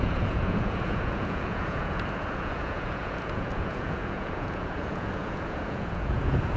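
Steady outdoor background noise with wind rumbling on the microphone, the rumble swelling briefly near the end.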